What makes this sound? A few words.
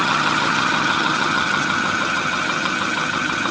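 diesel engine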